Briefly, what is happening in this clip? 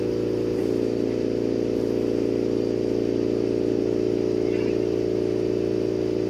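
Steady hum of a glassworking bench torch burning while a glass bead is heated in its flame, with a few low pitches held steady under the flame's hiss.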